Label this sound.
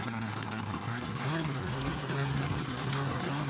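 drag car engine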